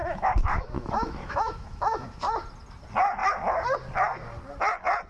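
Dogs barking and yipping in rough play: short, high barks coming one after another, sometimes in quick runs of two or three.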